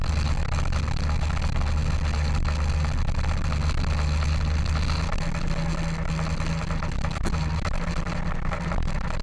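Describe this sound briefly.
A motor vehicle engine running loudly and steadily.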